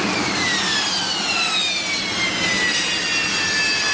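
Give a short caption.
AV-8B Harrier's Pegasus turbofan at high hover power, a loud even rush of jet noise.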